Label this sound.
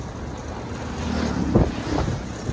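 vehicle horn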